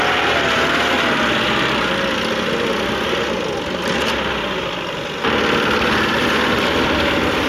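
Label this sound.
car engine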